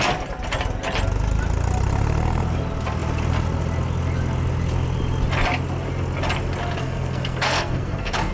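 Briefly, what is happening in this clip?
Diesel engines of a JCB backhoe loader and a farm tractor running; the tractor engine runs steadily under load as it tows a trailer full of soil. Several sharp knocks and rattles cut through.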